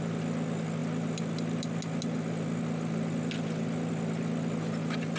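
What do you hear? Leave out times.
Drilling rig's engine running steadily, with scattered sharp clicks over it in a few small clusters.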